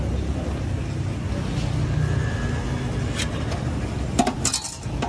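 Steady low rumble of city street traffic, with a few sharp clicks and knocks about four and a half seconds in.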